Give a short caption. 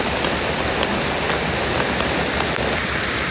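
Steady rain falling, with many individual drops ticking sharply close by.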